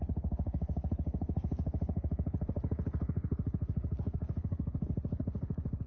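Helicopter flying overhead: its rotor blades make a loud, fast, even beat that starts abruptly.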